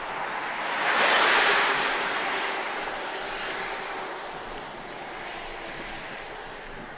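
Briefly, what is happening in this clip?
Road traffic passing close by: three vehicles go by in turn, their tyre and engine noise rising and fading away.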